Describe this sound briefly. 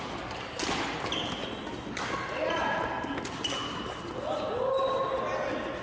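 Badminton rackets striking a shuttlecock during doubles rallies: sharp cracks at irregular intervals, echoing in a large sports hall, over a background of players' voices.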